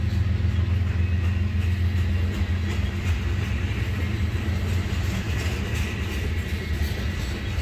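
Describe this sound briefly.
Freight train of tank cars and covered hoppers rolling past close by: a steady, loud low rumble of steel wheels on the rails.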